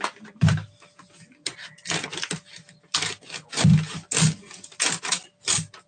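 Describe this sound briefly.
A mailing envelope being opened by hand with scissors: a string of crisp paper crackles, snips and crinkles with a few dull handling knocks.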